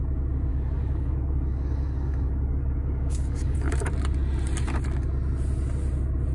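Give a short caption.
Car engine idling, a steady low rumble heard inside the cabin, with a few brief rustles from a cardboard box being handled.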